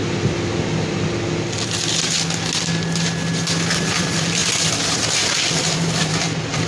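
A sheet of baking paper crinkling and rustling as hands spread and smooth it, in irregular crisp bursts that start about one and a half seconds in and die away near the end.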